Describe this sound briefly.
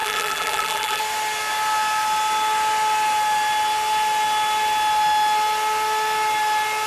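Handheld electric router running at a steady high whine while it is worked across plywood decking to smooth the board joints.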